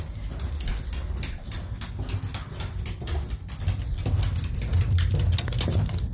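Footsteps and dog claws pattering on a hard tiled floor: quick light clicks over low thumps, busier and louder in the second half.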